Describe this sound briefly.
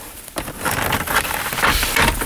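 Plastic dash trim bezel of a Ford Escape creaking and its retaining clips clicking as it is pried loose from the dashboard.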